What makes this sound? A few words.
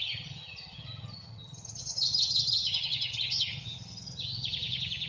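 bird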